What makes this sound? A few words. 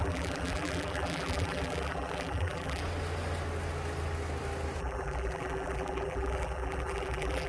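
diesel engine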